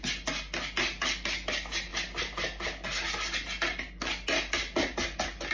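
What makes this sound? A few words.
whisk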